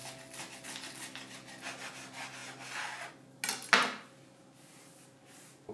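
A chef's knife sawing back and forth through a toasted sandwich on a cutting board, the crisp toast crunching with each stroke. About four seconds in comes a sharp knock as the blade meets the board and the knife is set down, then a lighter knock near the end.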